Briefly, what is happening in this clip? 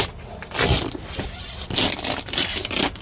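Clicks, knocks and scraping as a boat console's access hatch is worked open.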